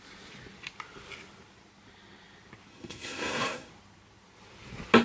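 T-shirt fabric rustling and rubbing as it is handled and held up, with a brief hummed voice sound midway and a soft click near the end.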